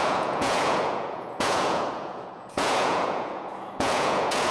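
Heckler & Koch USP 9mm pistol fired five times, about one shot a second with the last two closer together, each report ringing off the walls of an indoor range.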